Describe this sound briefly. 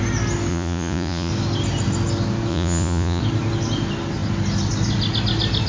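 Outdoor ambience: a steady low hum.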